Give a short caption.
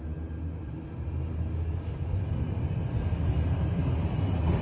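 London Underground Northern Line 1995-stock train at a platform: a steady hum while it stands.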